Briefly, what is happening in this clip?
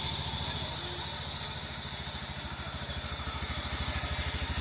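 Sawmill band saw machinery running steadily.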